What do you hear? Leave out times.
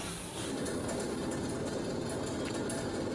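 Inside an ET2M electric suburban train: a pneumatic hiss trails off as the doors close.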